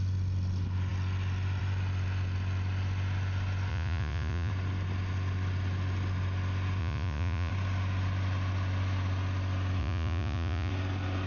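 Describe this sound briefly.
John Deere track tractor's diesel engine running steadily under load as it pulls an AerWay tillage tool, a deep even drone.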